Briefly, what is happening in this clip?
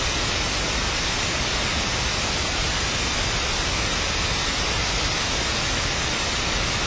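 Steady, even hiss, unchanging throughout, with a faint high steady tone inside it and no distinct events.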